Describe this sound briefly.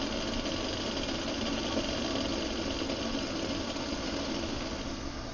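Camping stove's burner flame under a kettle, making a steady rushing hiss.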